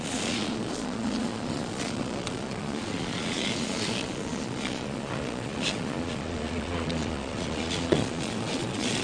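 A husky puppy chewing a cotton rope toy: faint, scratchy rustling of rope fibres and occasional clicks of teeth, with a sharper tick about eight seconds in.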